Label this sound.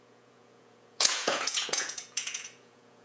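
air rifle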